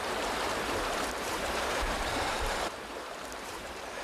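Steady rushing of a flowing river, with a low rumble about two seconds in; the rushing drops in level about three seconds in.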